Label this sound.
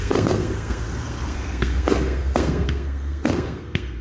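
fireworks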